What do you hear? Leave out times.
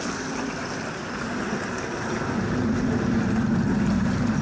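Steady hiss of heavy rain falling.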